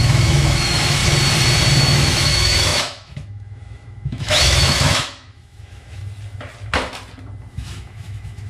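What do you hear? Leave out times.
Power drill boring a hole through garage drywall.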